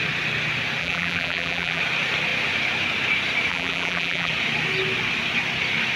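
Steady, distant hum of engines under a constant hiss, with no distinct events.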